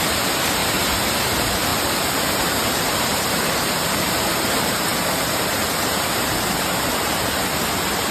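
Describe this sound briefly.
Steady rush of a mountain stream spilling over rocks in a small waterfall.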